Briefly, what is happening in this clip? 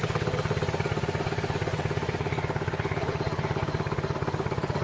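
A small boat engine running slowly.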